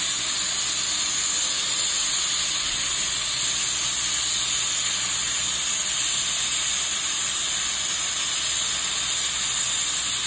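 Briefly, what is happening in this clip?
Twin WAG5 electric locomotives hauling a freight train past at low speed.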